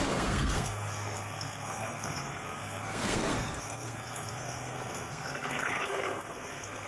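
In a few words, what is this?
draining water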